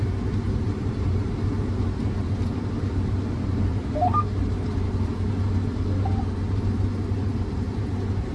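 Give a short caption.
A combine harvester running steadily while cutting grain, heard from inside its cab as an even low hum of engine and threshing machinery.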